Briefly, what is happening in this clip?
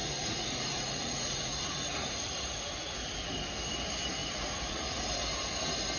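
Steady construction-site noise: a continuous hiss with faint high whining tones over it.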